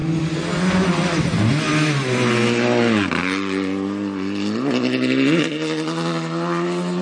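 Renault Clio rally car's engine revving hard through a dirt corner. The revs drop sharply about two and a half seconds in and climb back, with a brief dip shortly after, then hold high.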